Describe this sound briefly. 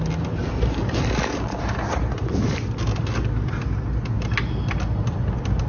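Scattered small clicks and taps of a hand tool and plastic retaining clips being worked loose at a car's radiator and condenser.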